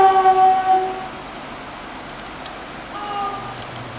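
A woman's singing voice holds one long note that sinks slightly in pitch and ends about a second in. A shorter, fainter note follows near three seconds.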